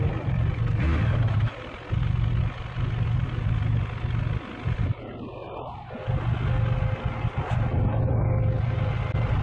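Husqvarna Svartpilen 401's single-cylinder engine on its stock exhaust, running at low speed in slow traffic. Its low, even pulse drops away briefly around two seconds in and again around the middle, then picks back up.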